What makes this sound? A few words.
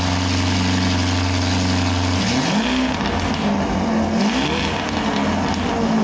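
car engine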